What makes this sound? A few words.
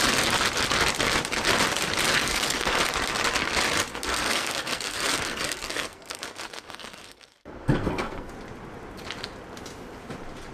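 plastic bag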